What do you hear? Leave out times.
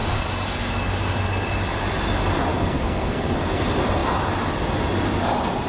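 CSX double-stack container freight train rolling past: steady rolling noise of steel wheels on rail, with an occasional sharp knock from the cars.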